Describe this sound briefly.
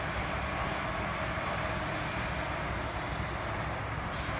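MTR M-Train electric multiple unit running through a tunnel, heard from inside the car: a steady, loud rumble of wheels on track with a faint whine that slowly shifts in pitch.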